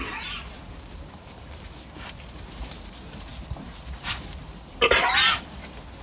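Zwartbles sheep bleating: a short, fainter call near the start, then one loud wavering bleat about five seconds in.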